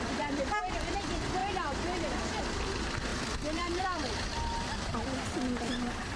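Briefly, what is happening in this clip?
Voices of an outdoor crowd over a steady low rumble.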